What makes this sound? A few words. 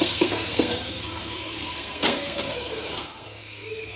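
frying pan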